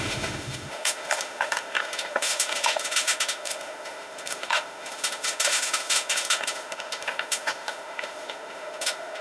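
Scattered light clicks and taps of small tools and wires being handled on a wooden workbench while setting up to solder, with one sharper click about four and a half seconds in.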